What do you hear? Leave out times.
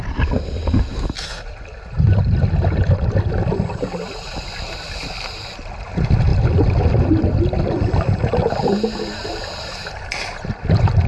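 Underwater breathing and bubble noise.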